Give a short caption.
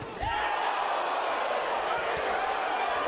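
Boxing arena crowd: scattered voices and shouts.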